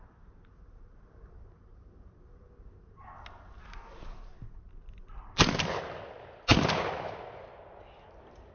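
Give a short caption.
Beagles baying on a running rabbit, in broken runs of howls.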